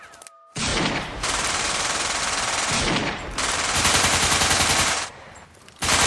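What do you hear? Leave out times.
Machine-gun fire in long bursts of rapid shots, separated by short pauses.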